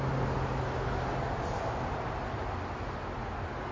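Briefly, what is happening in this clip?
Road traffic.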